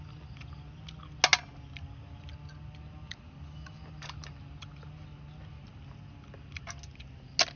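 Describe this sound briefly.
Scattered sharp clinks of snail shells knocking against a metal wok as cooked snails are picked out of the pan, about eight in all, over a steady low hum.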